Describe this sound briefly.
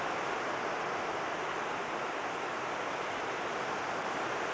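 A waterfall's water pouring steadily over rocks, a continuous rush with no change in level.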